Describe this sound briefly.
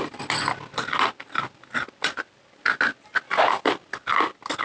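Close-miked crunching and chewing of pieces of clay, with dense, irregular crisp crunches.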